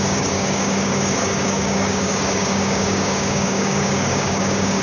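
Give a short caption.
Paint spray booth's ventilation fans running: a steady, loud drone of rushing air with a constant low hum.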